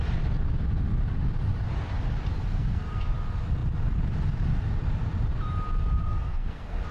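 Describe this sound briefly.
Demolition excavator and truck at work.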